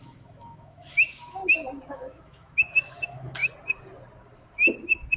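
White-rumped shama giving short, clipped whistled notes, a couple singly and then in quick runs of three to five, with a sharp click about three and a half seconds in.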